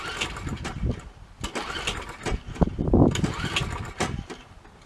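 Recoil starter cord pulled several times on a 1990 Rally mower's 5 hp Briggs & Stratton Quantum engine. Each pull gives a rising-then-falling whir as the engine turns over without running. The pulls are cranking fuel into the engine's gas chamber, a priming trick used on Quantum engines.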